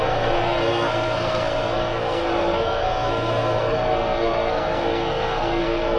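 Small petrol engine of garden machinery running steadily at a fairly constant pitch, wavering only slightly.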